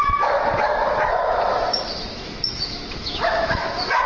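Small dogs barking and yipping at play, with a sharp yip at the start and a run of barks near the end.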